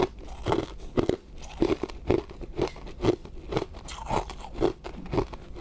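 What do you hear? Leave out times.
Hard clear ice being bitten and chewed, a dense run of sharp cracks and crunches as the chunks break between the teeth.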